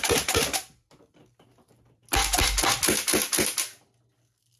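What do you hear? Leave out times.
Homemade full-auto Nerf blaster powered by 100 psi compressed air, its solenoid valve and pneumatic pusher cylinder firing foam darts in three rapid bursts of sharp clicks.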